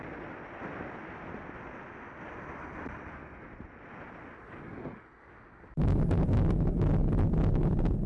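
Wind rushing over the microphone of a moving bicycle with road noise. About six seconds in it jumps to a much louder, deep, buffeting wind rumble with crackles, which eases off near the end.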